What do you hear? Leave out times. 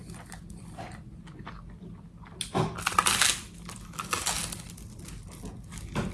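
Close-miked eating: chewing spaghetti.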